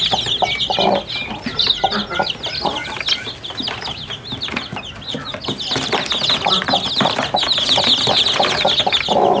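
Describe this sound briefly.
A crowd of newly hatched chicks peeping shrilly and continuously.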